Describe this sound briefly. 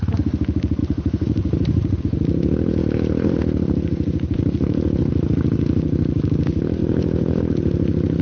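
Single-cylinder dirt bike engine running as it is ridden, its note rising and falling with the throttle.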